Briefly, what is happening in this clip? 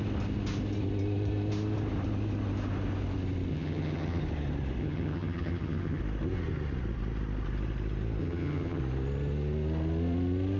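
Kawasaki Ninja ZX-9R's inline-four engine heard from the rider's seat.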